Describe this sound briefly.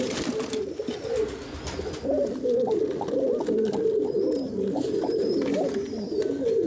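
Bajera pigeons cooing without a break, low overlapping coos rising and falling, with a few brief rustles or knocks now and then.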